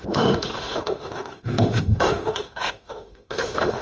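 Hand snips and a galvanized steel sheet clinking and rattling as a corner notch is finished and the snips are set down: one sharp metallic clink just after the start, then a few fainter clicks and rattles as the sheet is shifted.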